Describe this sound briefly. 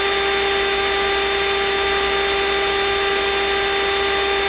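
Steady electrical hum with a hiss underneath, the constant background of a C-5 Galaxy cockpit voice recording.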